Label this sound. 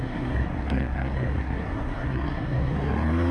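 dirt bike engine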